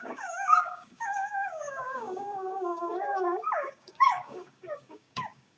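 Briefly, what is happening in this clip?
Two-day-old Vizsla x Labrador puppies whimpering and crying.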